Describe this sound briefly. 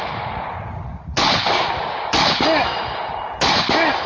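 Gunshots from a 3-gun competitor's AR-style rifle.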